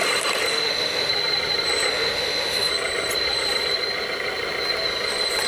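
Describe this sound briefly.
Lesu DT60 RC bulldozer's electric drive motors and gearboxes running with a steady high whine, over the rattle of its gears and crawler tracks as it moves.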